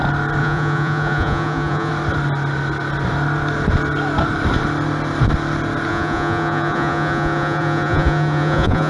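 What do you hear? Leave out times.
Motorboat underway at speed, its engine running at a steady pitch.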